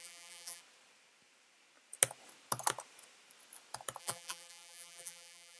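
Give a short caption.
Computer keyboard being typed on in irregular bursts of sharp keystrokes with short pauses between them, as a terminal command is entered.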